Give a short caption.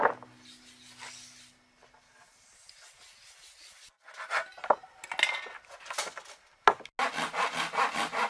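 Hand saw cutting through a wooden plank in quick, even back-and-forth strokes.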